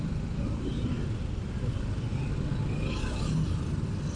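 Motor scooter engines running at a crawl in slow traffic, a steady low rumble heard from the rider's own moving scooter.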